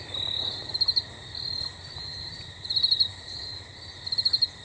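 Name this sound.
insects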